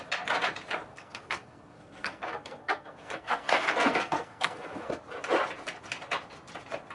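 Handling noise: small clicks, taps and rustles as a battery tender pigtail lead and its ring terminals are worked around a snowmobile battery and against the plastic body panel, with a longer rustle about four seconds in.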